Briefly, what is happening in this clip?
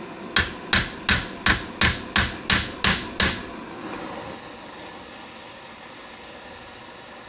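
Hand hammer peening red-hot steel rivets into a Browning 1919 machine gun's side plate.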